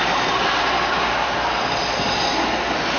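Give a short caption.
Steady rumbling hiss of indoor ice rink ambience, with faint whining tones held over it.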